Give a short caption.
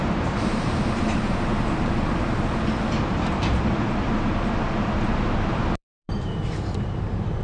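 Steady rumble and hum inside an electric suburban train carriage.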